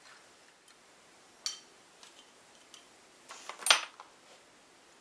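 Hand tools and small parts of a radio-control rock crawler kit being handled while the shock mounts are fitted to the chassis plates: a single light click about one and a half seconds in, then a short cluster of clicks and clatter around four seconds in.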